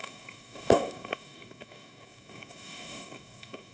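A single sharp hand clap about a second in, followed by quiet with a faint breathy hiss near the middle.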